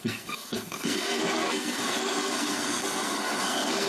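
Two short sharp clicks, then from about a second in a steady hiss of analogue TV static coming through the television's speaker.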